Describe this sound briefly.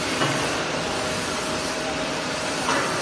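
QT12-15 concrete block-forming machine running.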